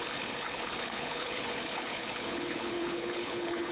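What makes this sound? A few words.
lathe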